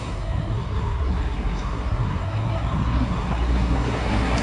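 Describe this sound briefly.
A Ford Transit van driving past.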